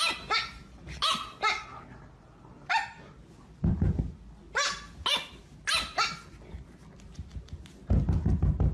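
French bulldog puppy barking in short, high-pitched yaps, about a dozen, mostly in quick pairs. A low, fast-pulsing rumble runs for about two seconds before the last few yaps.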